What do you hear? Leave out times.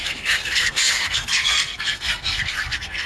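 A flock of gulls and pigeons crowding round for food: scattered gull calls over a steady rushing noise.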